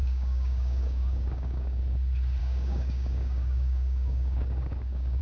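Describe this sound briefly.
Open-sided tour truck driving along a road, heard from aboard: steady engine and road rumble with wind buffeting the microphone.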